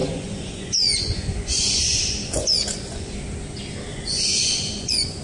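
Fledgling white-eye giving short, high chirps, each a quick falling note, about four in a few seconds, with soft hissing between them: begging calls from a hand-fed chick that still wants food.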